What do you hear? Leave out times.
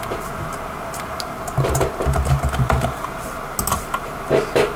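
Typing on a computer keyboard.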